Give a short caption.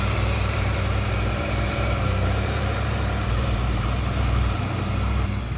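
Heavy diesel engine of earthmoving machinery running steadily.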